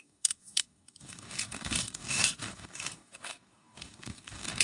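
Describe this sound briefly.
Handling noise.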